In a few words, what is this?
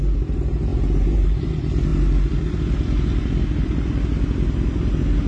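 motorcycle exhaust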